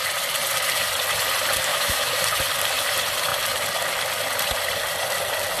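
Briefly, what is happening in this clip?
Steady sizzle of meatballs frying in shallow oil in a pan, with homemade tomato sauce poured from a bottle into hot oil and onion in a pot and stirred with a wooden spoon.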